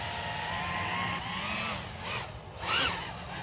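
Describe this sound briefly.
Brushless motors and ducted propellers of a 5-inch FPV quadcopter whining steadily.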